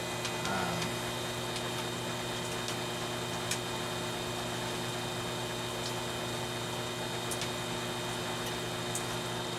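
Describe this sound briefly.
Skutt Prodigy electric potter's wheel running steadily, a constant hum of several steady tones, with a few faint ticks over it.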